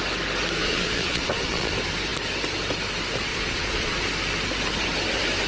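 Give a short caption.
2007 Chevy Silverado 2500HD's engine idling steadily, heard from inside the cab, with a few light clicks.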